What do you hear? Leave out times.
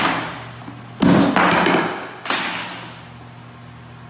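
Wooden carpet tack strips and a claw hammer knocking against a hardwood floor as they are laid down.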